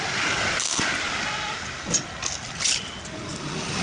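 Metal pieces being handled against a square-bar steel frame: one sharp clank about a second in, then two fainter knocks, over a low background hum.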